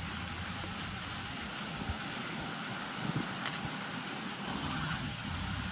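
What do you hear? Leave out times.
Insects chirping in an even, repeating series of short, high-pitched pulses, with faint outdoor rumble underneath.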